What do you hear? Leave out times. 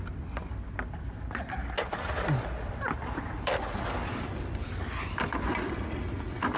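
Hockey sticks and puck clacking on rink ice in irregular sharp knocks, with skate blades scraping the ice between them.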